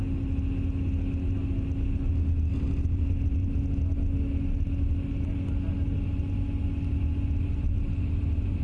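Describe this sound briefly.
Steady road noise inside a moving vehicle on a wet highway: a continuous low rumble of engine and tyres with a steady hum over it.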